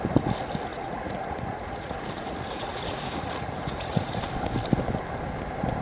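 Wind buffeting the camera microphone, a steady low rumble with a few soft thumps.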